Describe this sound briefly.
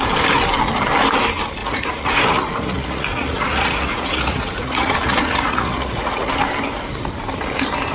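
Mountain bike descending a rocky trail: tyres crunching over ground and rocks, with the frame and chain rattling and clicking throughout.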